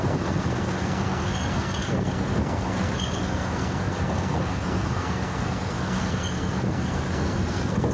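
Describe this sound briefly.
Coach bus engine running steadily at cruising speed, with tyre and road noise, heard from the front of the cabin.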